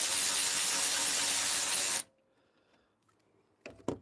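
Snap-on cordless electric ratchet running for about two seconds as it spins out a bolt on the radiator mounting bracket, starting and stopping abruptly. A couple of short clicks near the end.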